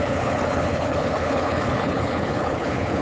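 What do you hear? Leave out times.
PKP Intercity SU160 diesel locomotive running at close range, its diesel engine a steady, even drone with many tones.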